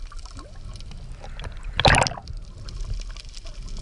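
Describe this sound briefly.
Water sloshing and gurgling around a camera in the sea as a snorkeling diver swims.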